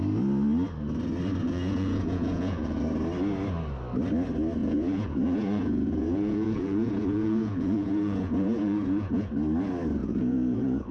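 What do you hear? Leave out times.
Yamaha YZ250X's two-stroke single-cylinder engine revving hard under load as the dirt bike climbs a steep dirt hill, its pitch rising and falling over and over with the throttle.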